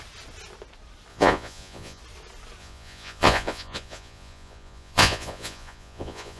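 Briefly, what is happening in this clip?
Fiskars X27 splitting axe striking firewood rounds on a chopping block, each blow a sharp crack as the wood splits. A few light knocks come first.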